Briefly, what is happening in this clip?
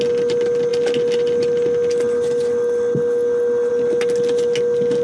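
A steady, faint hum at one middle pitch, with a few faint clicks as small screws are driven into the plastic case of a microchip scanner with a hand screwdriver.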